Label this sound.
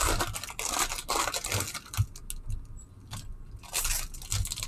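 foil wrapper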